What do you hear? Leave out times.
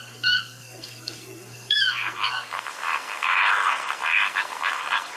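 A toucan's short yelping calls, a few quick slurred notes at a time.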